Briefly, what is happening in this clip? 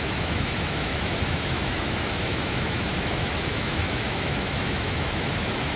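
Steady rush of a forest stream running over rocks, growing gradually louder.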